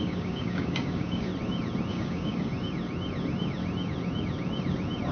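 Police cruiser siren in a fast yelp, about four rising-and-falling cycles a second, heard faintly over low road noise during a pursuit.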